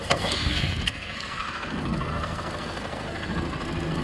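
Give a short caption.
A small boat's motor idling steadily.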